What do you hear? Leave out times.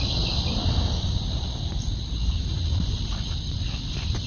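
Steady chorus of insects, a continuous high-pitched buzzing at two pitches, over a low steady rumble.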